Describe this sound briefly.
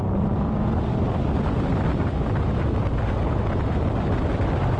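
Twin-turbocharged Nissan 350Z's V6 running hard.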